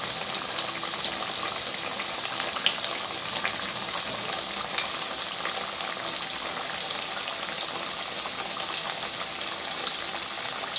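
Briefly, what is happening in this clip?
Batter-coated tempe slices deep-frying in hot oil in a wok.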